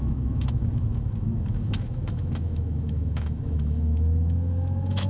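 Lexus IS200's 2.0-litre straight-six running through a Cobra Sport resonated cat-back exhaust while driving, a deep steady rumble. The pitch dips, then climbs slowly over the second half as the car gathers speed.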